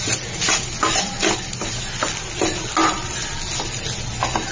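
Perforated steel spatula scraping and clinking against a stainless steel kadai as cooked rice is stirred through fried vegetables, over a faint steady sizzle. The strikes come irregularly, with the sharpest one about two and a half seconds in.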